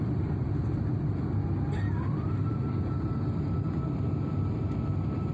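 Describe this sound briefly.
Steady loud roar inside the cabin of an Airbus A350 climbing after takeoff: engine and airflow noise.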